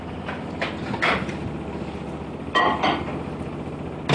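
A few knocks and clinks of a dish being handled and set into a microwave oven, then the microwave door shutting with a sharp, loud click near the end.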